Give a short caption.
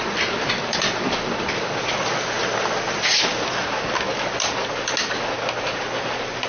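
Scattered light clicks and taps of small parts being handled: alligator clips and a plastic model-locomotive chassis moved about on a test track.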